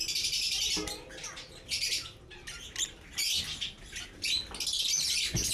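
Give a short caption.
Caged lovebirds chirping.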